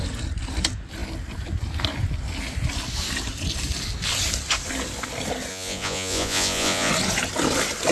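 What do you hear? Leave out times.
Hand-milking a cow into a metal pail.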